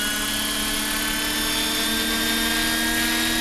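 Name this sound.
RC helicopter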